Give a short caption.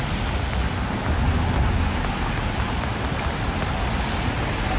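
Steady hiss of rain and a wet city street. A vehicle passes on the wet road.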